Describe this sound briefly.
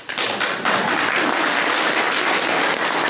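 A brief high voice.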